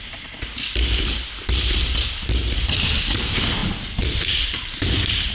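Spring-loaded jumping stilts (powerisers) thudding in a run of hard impacts, about one every 0.8 s.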